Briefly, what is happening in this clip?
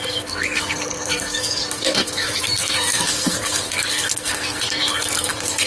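Rustling and crackling of packaging being handled, many small irregular crinkles, over a faint steady low tone.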